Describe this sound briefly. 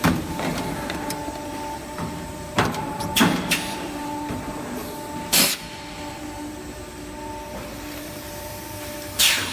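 A 4-cavity HDPE extrusion blow moulding machine running.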